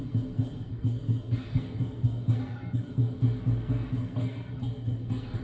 Shuidui St., Tamsui Dist. - Walking in a small alley
temple fair, Walking in a small alley
New Taipei City, Taiwan, March 2017